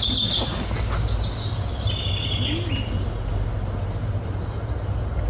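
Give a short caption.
Birds chirping and calling in short repeated phrases over a steady low rumble of background noise.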